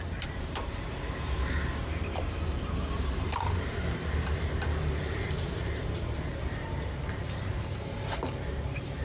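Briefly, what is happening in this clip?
Hand tools clinking against the clutch adjuster and engine casing of a Piaggio Ape during clutch adjustment.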